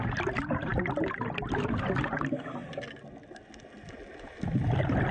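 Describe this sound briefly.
Scuba diver breathing through a regulator underwater.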